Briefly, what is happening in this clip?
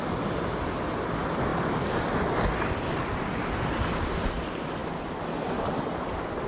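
Sea waves breaking and washing over a rocky shoreline.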